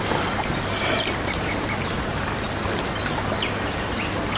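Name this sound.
ambience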